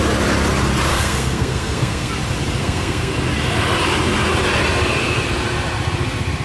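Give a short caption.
Motor traffic running steadily.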